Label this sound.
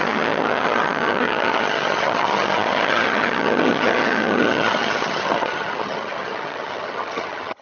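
train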